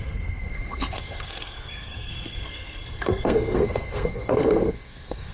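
Handling noises aboard a plastic Hobie Pro Angler 14 fishing kayak: a few light knocks about a second in, then two louder clattering bursts about three and four and a half seconds in, over a low wind rumble on the microphone.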